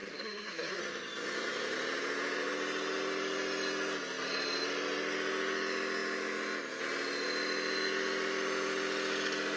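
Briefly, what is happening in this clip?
Radio-controlled model wheel loader running as it scoops sand.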